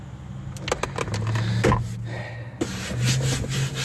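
A few plastic clicks, then one sharp knock near the middle as a 2008 Honda Accord's center-console armrest lid is handled and shut, followed by a hand rubbing over its newly recovered pad, over a low steady hum.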